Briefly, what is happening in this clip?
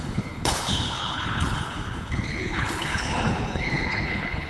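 Badminton rally.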